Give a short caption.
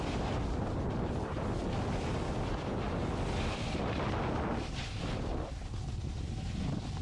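Wind buffeting the microphone of a camera riding along with a snowboarder, over the scrape and hiss of the snowboard sliding on packed snow.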